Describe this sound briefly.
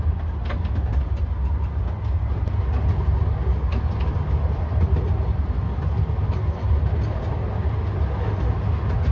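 Rumble of a 10¼-inch gauge miniature railway carriage running along the track, heard from inside the carriage, with scattered clicks and rattles from the wheels and bodywork.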